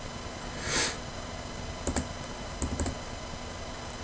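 Computer mouse clicks in quick pairs, one pair about two seconds in and two more pairs about a second later, over a steady background hum, with a short hiss about a second in.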